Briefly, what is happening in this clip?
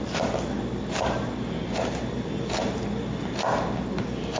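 A kitchen knife slicing a piece of fresh ginger on a cutting board.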